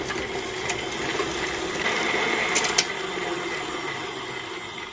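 Electric stand mixer running steadily, its beater mixing eggs, milk and vanilla into creamed butter and sugar, with a couple of sharp clicks about three seconds in; the hum grows quieter near the end.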